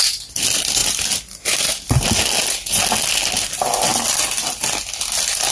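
Clear plastic packaging bag crinkling and rustling as it is handled and pulled open, in irregular crackles with short pauses.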